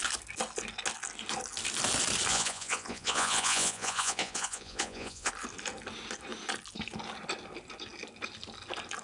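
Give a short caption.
Close-miked chewing and wet mouth smacking of a person eating spicy stir-fried squid, with many small clicks and smacks throughout.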